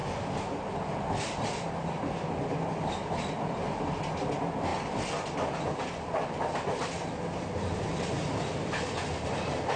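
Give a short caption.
Tram in motion, heard from inside the car: a steady rumble of wheels on rail with irregular clacks over rail joints.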